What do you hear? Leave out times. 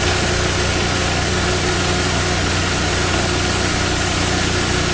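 Steady electrical hum with an even hiss, unchanging throughout: the noise floor of a transfer of footage that has no sound of its own.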